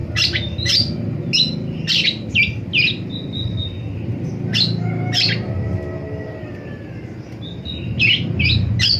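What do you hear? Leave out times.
Long-tailed shrike singing.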